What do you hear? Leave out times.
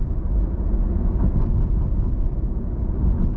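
Steady low rumble of a car driving at road speed, heard from inside the cabin: tyre, road and engine noise.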